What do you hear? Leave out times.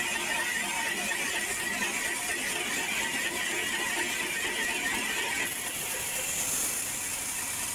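Sawmill band saw running and ripping a long log lengthwise, a steady mechanical hiss and whine.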